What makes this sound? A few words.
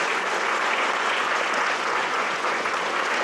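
applause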